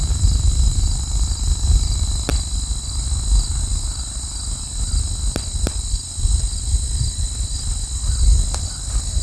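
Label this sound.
insects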